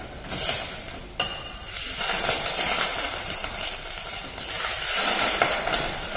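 Chicken stock sizzling and hissing in a hot steel saucepan of oil, chicken and whole spices as it is stirred with a wooden spoon, the hiss swelling and fading in waves. One sharp tap a little under one and a half seconds in.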